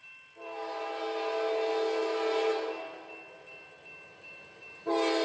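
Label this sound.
train horn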